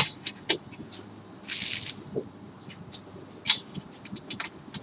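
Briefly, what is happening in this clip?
Small M4 nuts and screws being handled and fitted to the brackets of a metal 3D printer frame: scattered small metallic clicks and rattles.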